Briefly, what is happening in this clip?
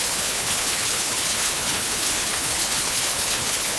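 Steady white noise: a constant, even hiss, strongest in the highs.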